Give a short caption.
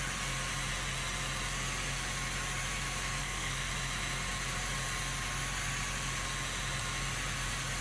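Portable electric cylinder-boring machine running with its cutter in the bore of a Ghazi 480 tractor engine block: a steady motor whine over a low hum.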